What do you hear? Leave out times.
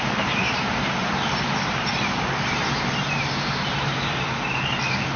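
Small birds chirping off and on over a steady hiss and low hum.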